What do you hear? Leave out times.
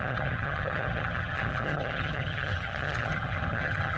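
Heavy wind buffeting the microphone over the rush of water and spray along a Laser sailing dinghy's hull as it planes and surfs downwind through waves in 22–29 knot winds.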